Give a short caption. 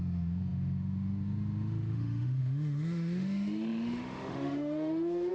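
A car engine idles loudly and steadily.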